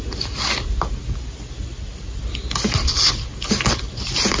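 Baseball trading cards being flipped through by hand: soft, faint slides and ticks as cards are pushed off the stack and slipped behind one another, a few at a time.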